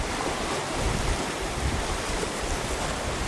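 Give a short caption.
Sea surf washing against rocks, a steady rush of noise, with wind gusting on the microphone.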